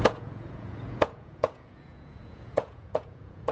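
Meat cleaver chopping roasted duck on a round wooden chopping block: six sharp chops at uneven spacing, the first the loudest.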